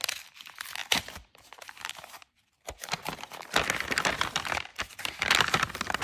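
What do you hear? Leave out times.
Clear plastic packaging sleeves crinkling and rustling as they are handled, in stretches broken by short silences.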